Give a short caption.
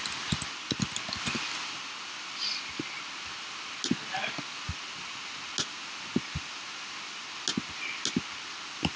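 Typing on a computer keyboard.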